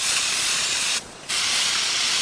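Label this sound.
spray can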